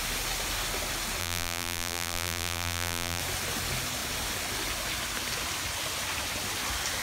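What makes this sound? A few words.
hiss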